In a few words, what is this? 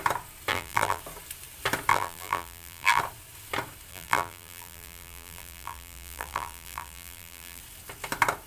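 stirring pan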